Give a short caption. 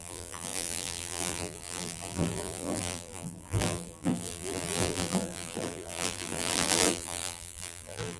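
Blue plastic wrapping bag crinkling and rustling as it is tugged up and off a photocopier, in irregular swishes.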